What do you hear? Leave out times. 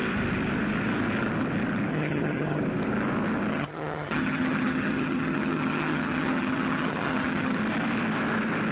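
Massed race car engines running in a steady drone on an old film soundtrack.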